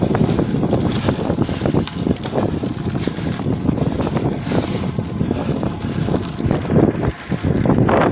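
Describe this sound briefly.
Wind rushing over the microphone of a camera carried on a moving bicycle, with a steady low rumble and frequent short knocks from riding over rough, patched asphalt.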